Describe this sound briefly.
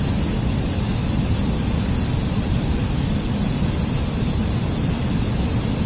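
Rushing water of a stream tumbling over rocks and small cascades, a steady noise.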